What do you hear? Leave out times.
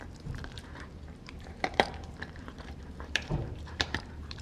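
A pit bull–German shepherd mix gnawing a frozen raw pig's foot with its side teeth.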